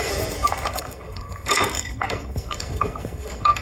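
Small metal engine parts and hand tools clinking and tapping against the aluminium cylinder head of a 2005 Yamaha R1 as the cam caps and camshafts are taken off. The sharp clicks come every half second to a second, about six in all, and some ring briefly.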